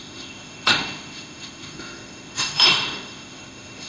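Two sharp metal clinks with a short ring, about two seconds apart, as a hand tool knocks against the parts of a car's rear drum brake assembly.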